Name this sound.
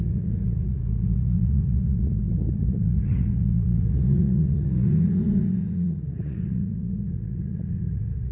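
car engine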